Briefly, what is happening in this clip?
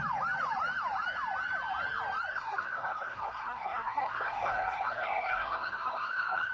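Several police car sirens sounding at once.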